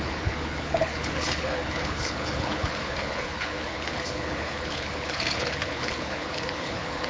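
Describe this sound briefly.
Low, steady electrical hum of room equipment, with faint indistinct voices and a few small clicks in the background.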